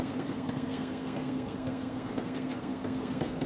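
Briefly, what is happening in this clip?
A stylus writing on a pen tablet's screen: faint, irregular scratches and light taps as handwriting strokes are drawn, over a steady low electrical hum.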